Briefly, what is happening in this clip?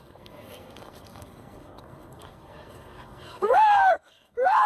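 Low outdoor rustle of a phone being handled and carried over grass.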